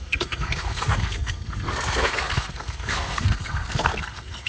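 Bare hands scooping and squelching through mud and shallow muddy water, with many short wet slaps and splashes.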